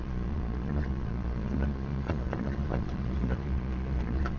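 Steady low rumble of an HGV lorry's engine and road noise, heard from inside the cab while driving, with a few faint light ticks scattered through it.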